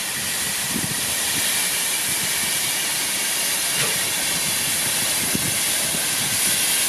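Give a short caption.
BR Standard Class 5 4-6-0 steam locomotive 73156 running slowly light engine, giving off a steady hiss of escaping steam that grows louder as it approaches and eases as it passes.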